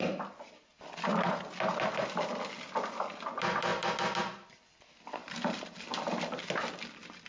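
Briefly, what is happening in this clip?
Raw diced Big Max pumpkin cubes tumbling out of a plastic bowl into a plastic mash bucket, three pours of rattling clatter with a few sharp knocks in between.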